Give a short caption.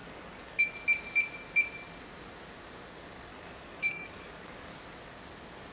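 Keypad beeps from an Autool LM706 refrigerant recovery machine's control panel as its menu buttons are pressed: seven short, high beeps.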